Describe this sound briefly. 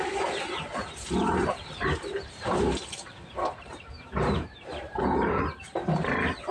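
Pigs squealing and grunting over and over in quick, harsh calls. It is the racket of hungry pigs at feeding time.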